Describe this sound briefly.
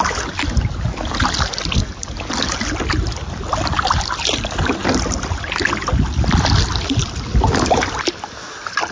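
Kayak paddling: the paddle blades dipping, splashing and dripping water in irregular strokes.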